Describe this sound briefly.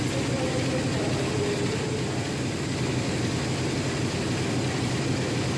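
Diesel engine of a standing train idling, a loud, steady drone with an even low hum that does not change.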